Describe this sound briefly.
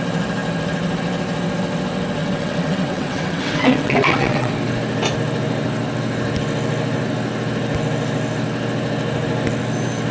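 Steady low hum of background machinery or room noise.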